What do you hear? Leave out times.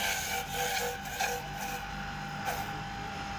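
Electric juice extractor grinding carrots.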